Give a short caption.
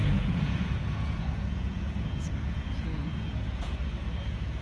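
Construction-site machinery engine running steadily in a low rumble.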